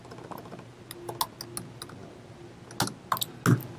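Keystrokes on a computer keyboard: a few faint, scattered clicks, then three louder ones about three seconds in.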